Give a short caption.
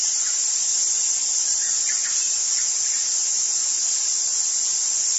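Dense chorus of insects: a steady, high-pitched shrill that never lets up. A few faint bird chirps come through now and then.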